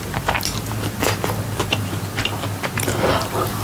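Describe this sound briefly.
Close-miked chewing of a mouthful of Korean seasoned (yangnyeom) fried chicken.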